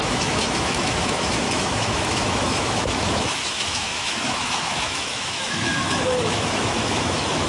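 Steady rain falling and pattering on surfaces, with a single sharp tap about two and a half seconds in.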